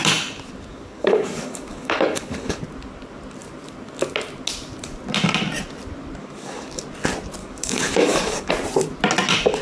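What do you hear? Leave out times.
Clear plastic film being torn and crumpled off a paper instant-noodle cup: irregular crinkling and crackling.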